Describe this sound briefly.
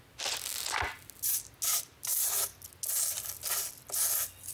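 Dry crinkling and rustling of paper and loose tobacco handled close up while a cigarette is worked by hand, in many short, irregular rustles.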